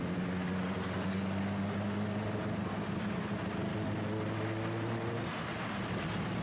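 Tuk-tuk engine running while the vehicle drives along, heard from the open passenger seat together with road noise. The engine note drops shortly after the start and changes again near the end.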